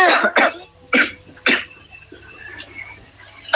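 A person coughing: a few short coughs in quick succession within the first two seconds.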